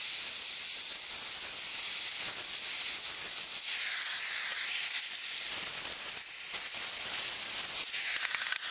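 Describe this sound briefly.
Reciprocating saw cutting through the steel shell of an air compressor tank to slice one end off.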